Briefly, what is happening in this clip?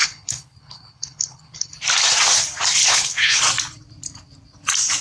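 Dry leaves crunching and rustling in several short bursts.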